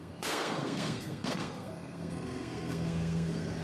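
Two gunshots from elsewhere on the shooting range. The first, about half a second in, is a loud sharp crack with a short echoing tail; the second, about a second later, is fainter. A low steady hum comes in during the second half.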